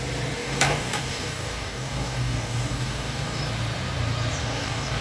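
A steady low background hum, with two light clicks about a second in and another near the end, as small metal parts and a pump oil can are handled over an aluminium crankcase.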